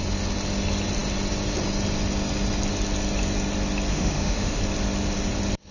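Masala gravy with kabab balls bubbling and simmering in a pan over a steady low hum, with a brief break in the sound near the end.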